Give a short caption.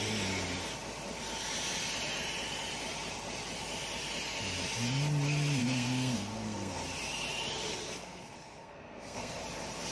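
Airbrush spraying paint with compressed air: a high hiss that starts and stops in several bursts as the trigger is worked.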